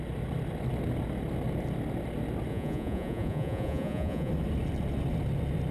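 Aeroprakt A22 Foxbat light aircraft's engine and propeller running steadily at low taxiing power, heard from a wing-mounted camera.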